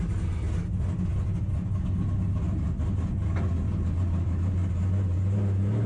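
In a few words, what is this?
truck engine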